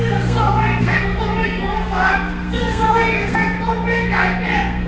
Protest, Sony PCM D50 + Soundman OKM II
Taipei City, Taiwan, August 2013